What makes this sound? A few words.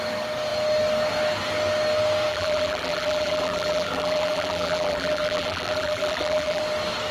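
vacuum cleaner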